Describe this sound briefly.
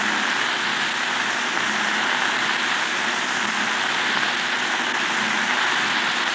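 Surface noise of a 1929 Vitaphone sound-on-disc record playing a stretch with no recorded sound: a steady hiss with a faint low hum and a few sharp clicks.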